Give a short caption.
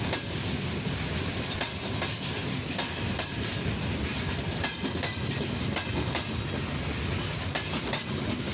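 Freight train of open gondola wagons rolling past, steel wheels clacking over an insulated bolted rail joint above a steady rumble of the wagons, with a steady high-pitched wheel squeal over it.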